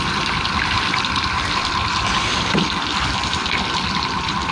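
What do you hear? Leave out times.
Lake water lapping against a kayak hull.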